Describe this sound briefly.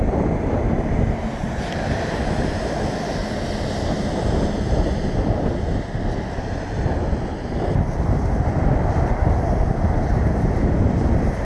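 Wind buffeting the camera microphone as a loud, steady rush, mixed with road traffic.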